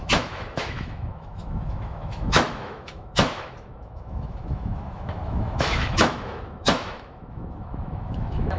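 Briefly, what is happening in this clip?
Pistol shots from more than one shooter on a firing line: about eight sharp cracks at irregular intervals, some louder and nearer than others.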